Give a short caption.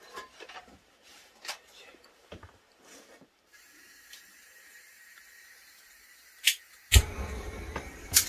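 Irregular knocks and clinks of objects being handled and set down while a wood fire is being built and lit, about a dozen sharp strikes spread out with pauses between them.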